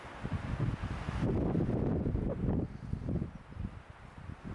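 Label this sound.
footsteps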